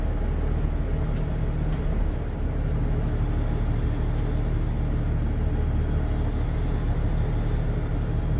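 Denning Phoenix low-floor city bus under way, heard from inside the passenger cabin: a steady low engine and drivetrain drone with road noise, dipping briefly about two seconds in.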